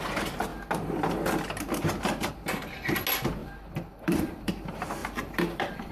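Screwdriver turning out a screw from the plastic casing of an Epson XP-342 printer, with irregular clicks, scrapes and plastic knocks as the tool works and the housing is handled; one louder knock about halfway through.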